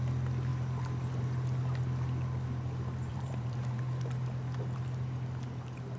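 Narrowboat engine running at a steady cruising speed, a deep even drone, with the boat moving through the water.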